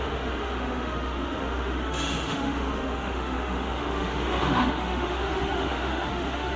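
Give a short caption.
Heavy diesel machinery, an excavator and a dump truck, running steadily at close range.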